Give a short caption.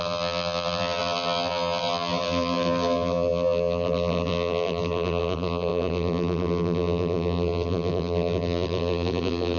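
Stihl 041AV chainsaw's 61cc long-stroke two-stroke engine running at full throttle through a cut in a log, its pitch wavering under the load.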